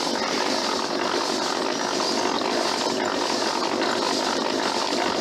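Pedal-powered kayak's drive running as it is pedalled: a steady whirring, rushing noise.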